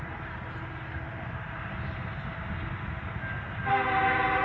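Freight locomotive's air horn starts blowing a chord of several tones about four seconds in, over a steady low rumble.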